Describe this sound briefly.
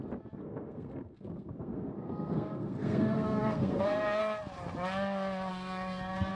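Volkswagen Polo 1600cc rally car engine at high revs, its note climbing and dropping sharply again and again with throttle and gear changes. The sound is edited from several clips that cut abruptly one to the next.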